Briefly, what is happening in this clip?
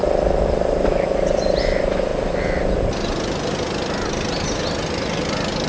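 Outdoor ambience.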